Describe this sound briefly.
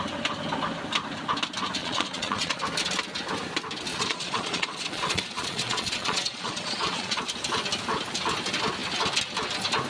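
Aggregate washing screen running: a steady, rapid mechanical rattle of the vibrating screen, with water spraying and rushing and stones clattering over the mesh.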